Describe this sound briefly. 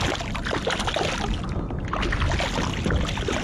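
Hooked landlocked salmon thrashing at the surface beside a kayak, with repeated irregular splashes and water sloshing.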